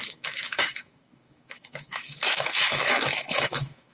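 Hockey card pack wrapper being torn open and crinkled by hand, in two bursts: a short one in the first second and a longer one from about two and a half seconds in until near the end.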